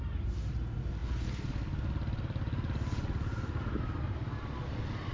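A motorbike engine running close by, a steady fast low putter, with a few short hissy bursts of street noise over it.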